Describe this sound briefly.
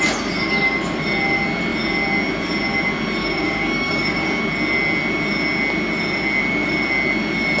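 Warning bells of an Italian TM 2000 level crossing ringing steadily while the barriers come down, a constant high ringing over a busier lower clatter.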